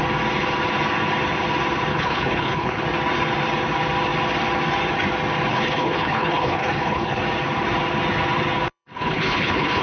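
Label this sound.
excavator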